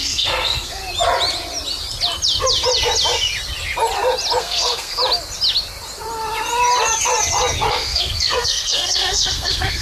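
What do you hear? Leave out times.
Birds calling together: a dense run of quick, high chirps with lower, longer calls mixed in.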